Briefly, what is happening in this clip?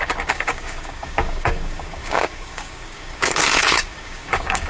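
A well-worn tarot deck being shuffled by hand.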